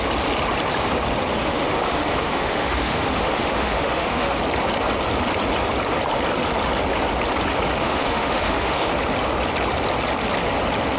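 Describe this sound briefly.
A small, shallow river rushing steadily over stones.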